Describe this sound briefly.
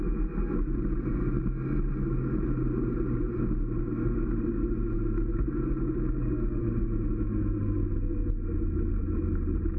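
Motorcycle engine running at road speed.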